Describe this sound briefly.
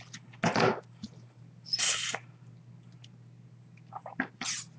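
Craft handling noises as fingers press paper pieces onto a canvas: scattered light clicks and two louder brief knocks.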